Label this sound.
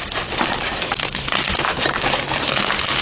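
gym chalk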